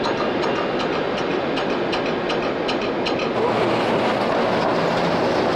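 A steady hiss with faint ticks about three times a second. About three and a half seconds in, it gives way to louder city street traffic noise from passing cars and taxis, with a few knocks.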